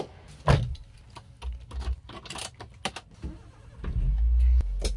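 Car door latch clicking open with a thump, then keys rattling and clicks at the ignition. About four seconds in the car's engine starts with a low rumble and settles into a steady idle.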